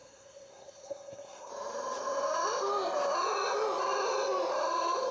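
A troop of howler monkeys calling together: many overlapping, wavering calls that swell from faint about a second in to loud by about two seconds. The sound is weird, like a mix of chicken and dog.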